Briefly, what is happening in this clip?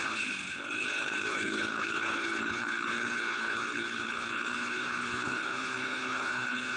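Dirt bike engine running along a trail, its pitch rising and falling with the throttle.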